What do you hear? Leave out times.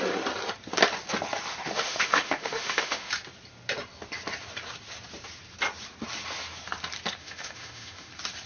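Unboxing noise.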